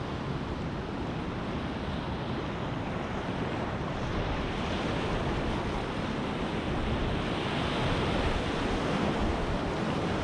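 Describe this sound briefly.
Whitewater river rapids rushing steadily, with wind buffeting the microphone.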